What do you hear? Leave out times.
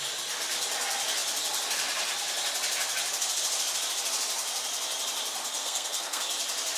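Lego 12V electric train running around its track: the steady whir of the motor and the rattle of plastic wheels over the rails, with a few sharper clicks here and there.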